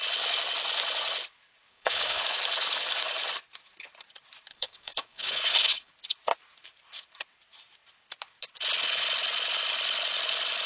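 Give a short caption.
Steel mezzaluna blade being sanded by hand on a sheet of sandpaper.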